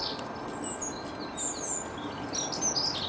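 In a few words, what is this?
songbird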